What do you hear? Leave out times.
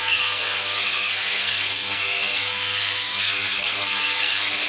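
Electric arc welding a bead along a steel plate joint: the arc sizzles steadily with a hum under it.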